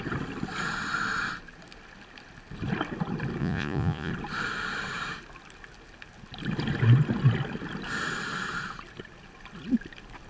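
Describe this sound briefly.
Scuba diver breathing through a regulator underwater.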